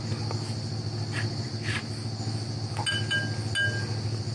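A few light, ringing clinks near the end, a metal bangle knocking against a glass mixing bowl as hands shape cutlet dough, over a faint steady hum.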